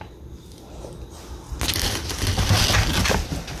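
A dog climbing up a padded step onto a bed, its paws rustling and crumpling the comforter and bedding, starting about two seconds in and getting louder.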